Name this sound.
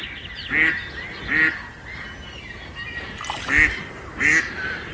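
duck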